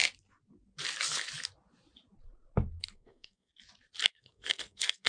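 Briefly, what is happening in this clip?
Mixed nuts and dried fruit rattling as they are poured from a plastic jar into a bowl. After a short pause, they are stirred and tossed by a gloved hand with sliced almonds in a glass bowl, giving many short crunches and rustles.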